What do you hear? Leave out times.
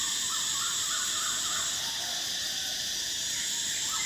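Cicadas droning in tropical forest: a steady high buzz.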